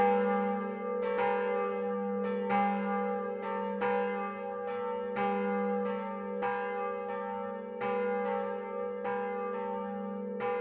Mont-Saint-Guibert, Belgique - The bells
The two bells of the church, recorded inside the tower. These two bells are mediocre, the bellfounder made only these two ones.